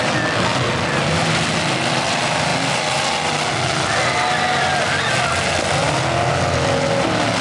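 Several demolition derby cars' engines revving hard together, their pitches rising and falling over one another in a loud, continuous din.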